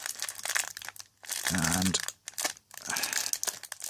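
Clear cellophane wrapping on a stack of trading cards being picked at and torn open by hand, crinkling and crackling in irregular bursts with short pauses. A brief voiced sound comes about two seconds in.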